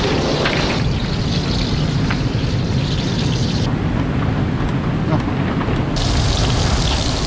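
Hot oil sizzling in a wok over a wood fire as pieces of floured fish are dropped in to fry, under a steady low rumble of wind on the microphone and surf.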